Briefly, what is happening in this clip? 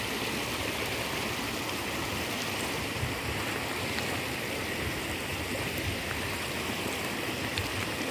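Steady rushing of muddy rain runoff flowing over rocks in a stream bed that had been dry before three days of rain, with a few brief clicks.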